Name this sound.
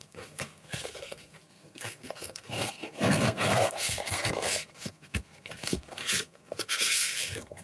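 cardboard envelope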